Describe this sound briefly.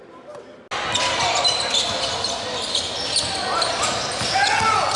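Live gym sound of a basketball game: a ball bouncing on a hardwood court, with players and spectators calling out in a large, echoing hall.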